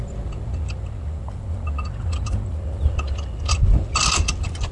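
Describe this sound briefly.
Scattered faint clicks and metal knocks from hands working the hardware at the back of a loaded dump trailer.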